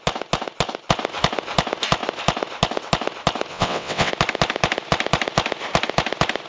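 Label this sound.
pistol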